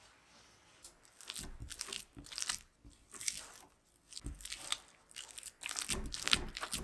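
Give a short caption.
Spatula mixing in a glass bowl: wet scraping strokes as an egg is worked into creamed butter, turning to a drier, crumblier scraping as flour is cut in to make tart dough.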